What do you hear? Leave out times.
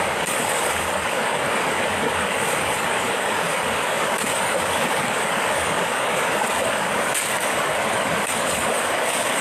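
A machete cutting and trimming a thin bamboo stem.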